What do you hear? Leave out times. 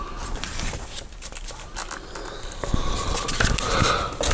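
Paper instruction leaflet rustling and crinkling as it is handled and folded.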